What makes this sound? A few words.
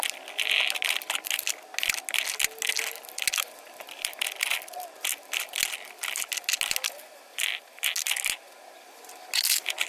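lipstick tubes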